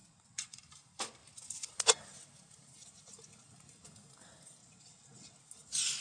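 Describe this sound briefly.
Metal clinks, knocks and rattles of an MSR Windburner cook pot and its wire hanging kit being handled and fitted together, in scattered sharp strikes with a few louder knocks. A steady low rumble runs underneath.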